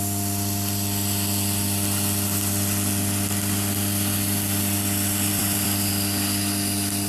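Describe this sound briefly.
Proxxon hot wire foam cutter giving a steady electrical hum while its heated wire cuts through a block of XPS foam.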